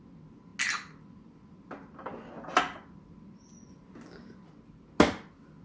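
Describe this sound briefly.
Hard plastic clicks and clatters from a Nescafé Dolce Gusto Genio S capsule machine's parts being handled.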